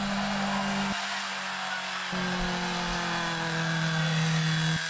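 Engine of a home-built off-road buggy running hard at high revs under load as it climbs a muddy slope, a steady drone over heavy mechanical noise. The low drone breaks off abruptly about a second in and returns about a second later, then breaks off again near the end.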